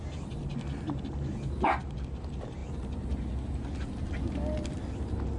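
A dog gives a single short, sharp bark about one and a half seconds in, over a low steady rumble and faint voices.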